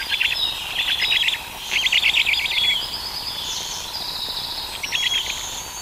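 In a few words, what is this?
songbird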